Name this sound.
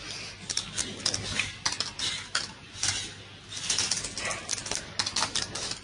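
computer keyboard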